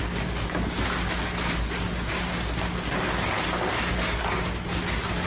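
Plastic bags rustling and crinkling as they are handled, in irregular crackles, over a faint steady hum.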